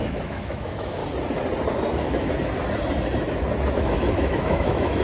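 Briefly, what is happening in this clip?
A diesel-hauled freight train passing close at high speed.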